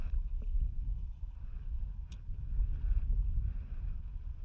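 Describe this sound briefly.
Wind buffeting the microphone: a low rumbling noise that swells and fades in gusts.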